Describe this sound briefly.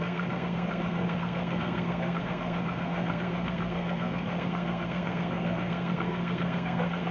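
Sawmill machinery running with a steady, unchanging hum and a strong constant low tone.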